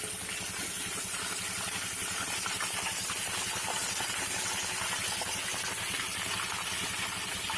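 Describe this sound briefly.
Chicken deep-frying in a wok of hot oil under a steady, low, engine-like rumble.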